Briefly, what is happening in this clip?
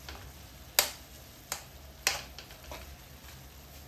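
Metal spatula stirring and scraping minced meat around a metal wok, with several sharp clinks of metal on metal.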